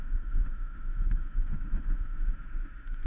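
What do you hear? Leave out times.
Wind and road rumble on a bicycle-mounted camera's microphone while riding along a street.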